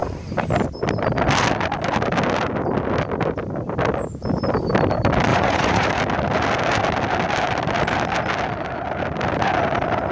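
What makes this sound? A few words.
wind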